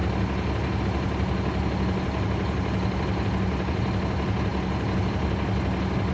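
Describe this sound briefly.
Caterpillar C13 diesel engine of a 2009 NABI 40-SFW transit bus, heard from the rear seats inside the bus, running with a steady low drone.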